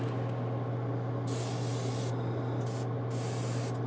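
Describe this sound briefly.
Grey primer being sprayed onto a plastic model in long hissing passes, stopping briefly several times between passes, over a steady low hum.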